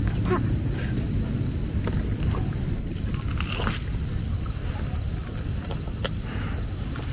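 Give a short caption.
Crickets chirping in a steady, unbroken high-pitched chorus over a low steady rumble.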